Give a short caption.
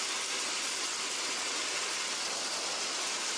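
Bars Sledopyt motor-towing unit's engine running steadily at low throttle while it tows a sledge loaded with firewood over snow, its track and runners moving through the snow.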